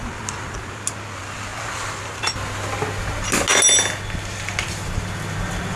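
Steel spanners clinking as they are handled and set down: a few light clicks, then a louder metallic clink with a brief ring about three and a half seconds in, over a steady low hum.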